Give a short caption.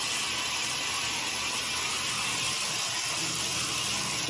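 Toilet flushing.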